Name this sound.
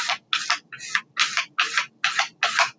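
potter's rib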